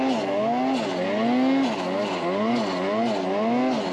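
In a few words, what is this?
snowmobile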